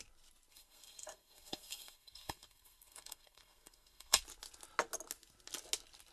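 Plastic packaging crinkling and tearing with scattered sharp clicks and taps as a shrink-wrapped trading card set box is handled, loudest about four to six seconds in.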